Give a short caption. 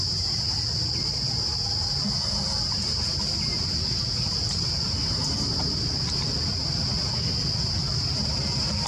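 Forest ambience: a steady high-pitched insect drone over a low rumble, with a few faint scattered calls.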